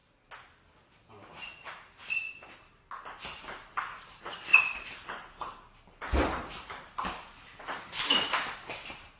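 Table tennis rally: the ball clicking back and forth off the bats and the table, about two sharp ticks a second, many with a brief high ring. The rally starts a little under half a second in, with one heavier thud about six seconds in.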